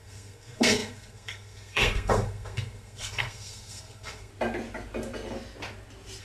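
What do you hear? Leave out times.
Kitchen utensils knocking against a pan and griddle: a few sharp knocks.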